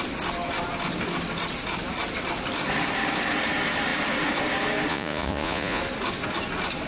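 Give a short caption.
Candle wick cutting machine running, its cutting and tabbing mechanism clicking rapidly and evenly.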